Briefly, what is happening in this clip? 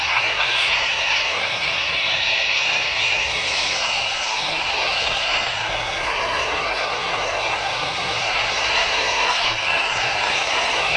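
Airbus A320-200's twin jet engines running at low taxi thrust as the airliner taxis and turns onto the runway: a steady, continuous whining rush over a low rumble.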